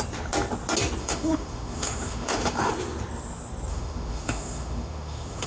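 Sharp metallic clicks and knocks at irregular intervals, a quick cluster about half a second in and single ones later, as the perforated metal leveling leg of a Sun Oven solar box cooker is slid and reset to raise the oven.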